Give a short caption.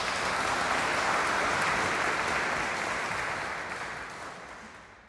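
Audience applauding.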